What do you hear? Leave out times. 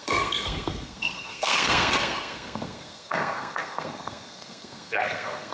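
Badminton racket strokes on a shuttlecock in a large, echoing hall.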